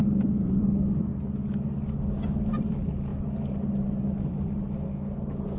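A boat motor humming steadily at low pitch, with short, repeated bursts of high whirring from a spinning reel as a hooked fish is played on ultralight tackle.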